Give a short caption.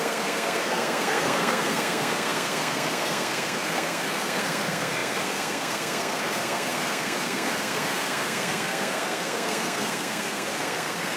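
Steady, echoing noise of an indoor competition pool during a swimming race: splashing and voices blurred into one even wash.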